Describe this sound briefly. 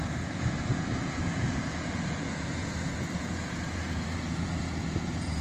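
An engine running steadily at an even pitch.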